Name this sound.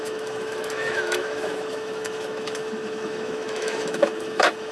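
hand tools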